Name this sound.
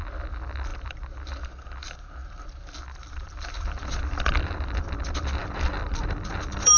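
bicycle bell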